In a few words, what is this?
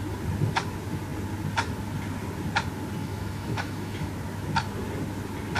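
clock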